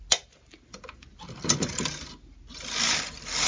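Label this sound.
knitting machine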